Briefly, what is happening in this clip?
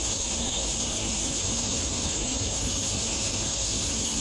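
Steady, unbroken high-pitched chorus of insects, crickets or the like, over a low, even background rumble.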